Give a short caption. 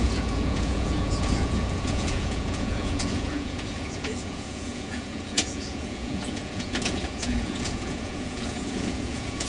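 Steady low engine and road rumble from inside a moving tour coach, with a few sharp knocks and rattles from the cabin. Indistinct voices murmur underneath.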